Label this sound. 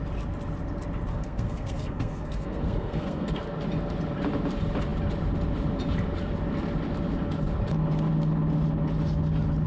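machinery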